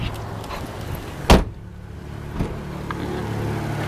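A car door slams shut once, about one and a half seconds in, over a low steady hum of a car.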